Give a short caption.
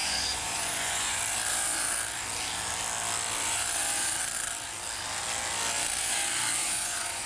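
Sheep-shearing machine handpiece running with a steady buzz as its comb and cutter shear the fleece off the sheep's last side.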